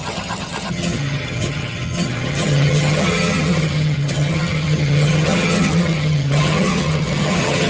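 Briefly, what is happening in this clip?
Car engine running at a steady idle.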